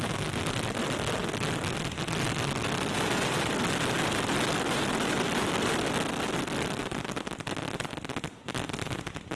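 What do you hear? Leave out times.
Fireworks finale barrage: shells launching and bursting so fast that they run together into one dense, crackling rumble.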